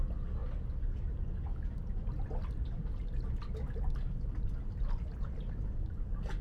Rijeka, Croatia, Kantrida - Binaural Sea Under Rocks
EM172 -> PCM-D50
17 September 2012, 18:36